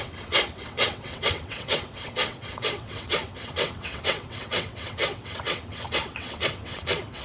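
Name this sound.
breathing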